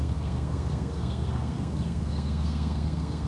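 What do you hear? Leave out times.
Wind buffeting the microphone in a steady low rumble, with small birds chirping in short high calls above it.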